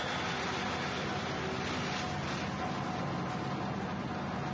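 Grass chopper driven by a 6.5 hp petrol engine, running steadily while elephant grass stalks are fed in and cut up by its blades.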